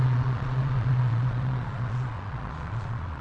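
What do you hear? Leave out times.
Road traffic from a nearby road.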